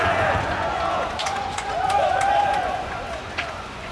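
Footballers shouting in celebration just after a goal: loud, high, drawn-out yells from several voices overlapping, fading after about three seconds, with a few sharp clicks in between.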